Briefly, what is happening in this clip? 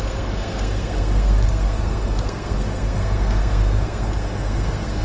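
Steady low rumble of background noise with a few faint clicks.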